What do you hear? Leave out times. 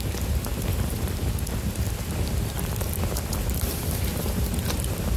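Wood campfire burning: a steady low rush under scattered sharp crackles and pops.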